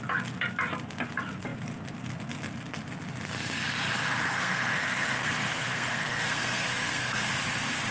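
Rice batter sizzling on a hot, ghee-greased griddle as it is poured, a steady hiss that starts about three and a half seconds in. A few short taps come before it.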